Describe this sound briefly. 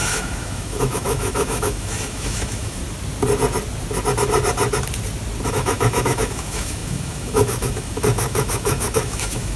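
Coloured pencil scratching faintly on toothy mixed-media paper in quick runs of small circular strokes.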